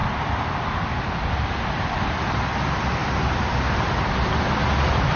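Steady road-traffic noise, a continuous hiss of passing vehicles' tyres, with a low rumble building near the end.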